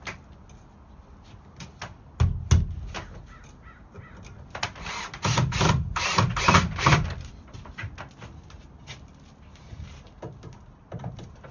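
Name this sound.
cordless drill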